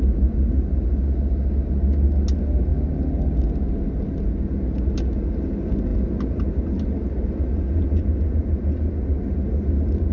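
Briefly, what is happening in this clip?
A car driving along a road: a steady low rumble of engine and tyres, with the engine note rising and falling gently as the speed changes. A few faint clicks are heard.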